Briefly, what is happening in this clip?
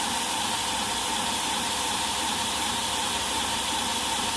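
Belt grinder running steadily: an even hiss with a few faint steady tones, unchanged throughout.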